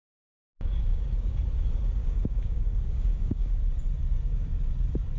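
A motor vehicle running with a steady low rumble, cutting in abruptly about a second in.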